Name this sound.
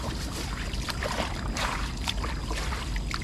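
water splashing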